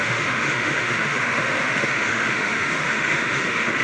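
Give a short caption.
Live audience applauding.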